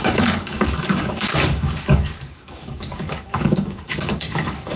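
A cardboard box being cut open with a box cutter: irregular scrapes, crackles and clicks of the blade and cardboard, loudest about one and a half seconds in.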